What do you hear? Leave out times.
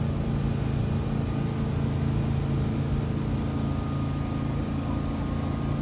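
Jeanneau NC11 powerboat running fast under engine power: a steady engine drone with the rush of wake water and wind.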